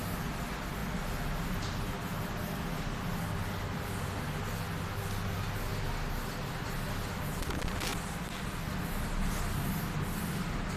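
A felt duster wiping chalk off a blackboard over a steady mechanical hum, with a short cluster of sharp knocks about seven seconds in.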